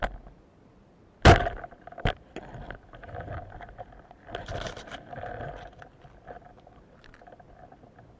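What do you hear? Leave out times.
Underwater sounds of a speargun and diving gear: scattered clicks and knocks against rock.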